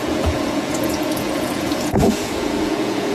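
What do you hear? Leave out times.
Water pouring off soaked sticky rice as it is drained into a woven bamboo steaming basket at the sink.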